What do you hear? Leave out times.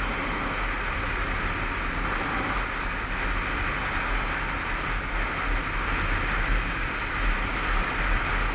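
Steady wind rush and road noise at cruising speed on a Honda CBF500 motorcycle, with wind on a helmet-mounted microphone and the bike's parallel-twin engine running underneath.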